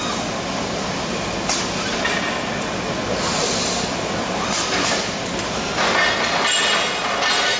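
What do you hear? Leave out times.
CNC tube bending machine with automatic loader running with a steady hum, broken by repeated short hisses of released compressed air and light metallic clinks as the tube is fed and bent.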